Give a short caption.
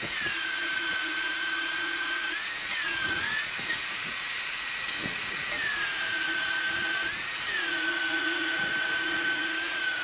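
Magnetic-base drill running while it bores 11/16-inch holes through a steel truck frame rail; its motor whine dips in pitch each time the bit is fed hard into the steel.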